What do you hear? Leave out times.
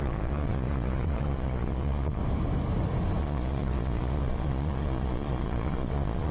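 Motorbike engine running on the move.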